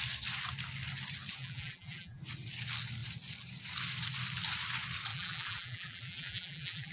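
Dry fallen leaves crunching and rustling as small dogs walk and sniff through them, a steady patter of small crackles.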